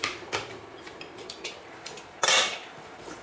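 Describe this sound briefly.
Tableware clinking and knocking: dishes and utensils handled and set down in scattered sharp knocks.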